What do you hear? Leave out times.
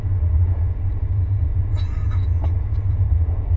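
Steady low rumble of a car driving on a wet road, heard from inside the cabin.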